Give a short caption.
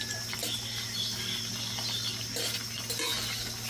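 Metal spatula clinking and scraping against an iron kadai, a handful of scattered taps, while paneer cubes fry over very low heat in mustard oil with a faint, steady sizzle underneath.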